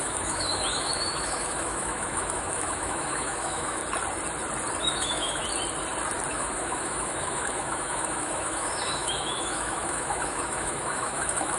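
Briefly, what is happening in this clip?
Steady, high-pitched insect chorus over a low hiss.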